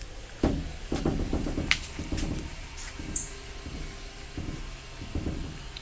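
Microfiber towel rubbing over a truck's freshly compounded clear coat in uneven strokes, with a sharp knock just after the start.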